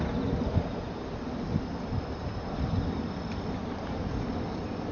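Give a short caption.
Trackside outdoor ambience: insects chirring in one steady high-pitched tone over a low background rumble.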